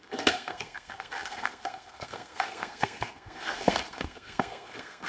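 A cardboard trading-card box being pulled open by hand: the lid and flaps creak and rub, with scattered clicks and crackles and a sharp crack about three and a half seconds in.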